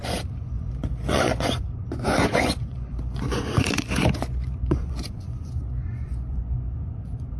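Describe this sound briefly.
A Buck 110 folding knife's drop-point steel blade cutting into a cardboard box, a series of scraping, tearing strokes through the cardboard.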